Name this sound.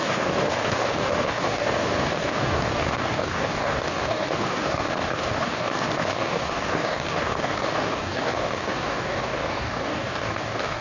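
rain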